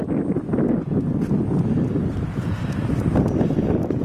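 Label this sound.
car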